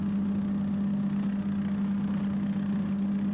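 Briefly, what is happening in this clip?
John Deere 2038R compact tractor's three-cylinder diesel and its rear rotary cutter running steadily while mowing down dry corn stalks: a loud, even drone with a steady low hum.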